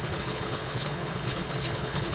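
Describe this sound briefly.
Graphite pencil scratching across sketchbook paper in many short, light strokes.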